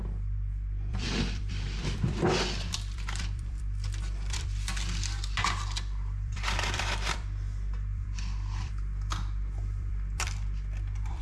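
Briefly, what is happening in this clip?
Round metal cookie tin being opened and handled.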